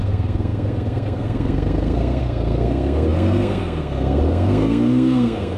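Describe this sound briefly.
Motorcycle engine idling steadily.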